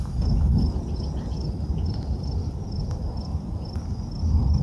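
Distant thunder rumbling low, swelling about half a second in and again near the end. A high insect chirp repeats steadily about three times a second underneath.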